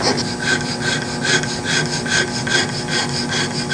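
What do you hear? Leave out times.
Hand checkering tool scraping quick, even strokes into a walnut gunstock, cutting the checkering lines.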